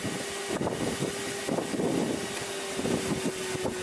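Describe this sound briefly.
Felder FS 722 long-belt sander running with no workpiece: motor and sanding belt running steadily.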